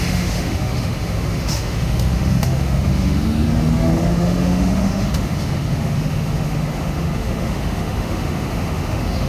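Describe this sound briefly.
Street traffic at an intersection: a steady engine rumble.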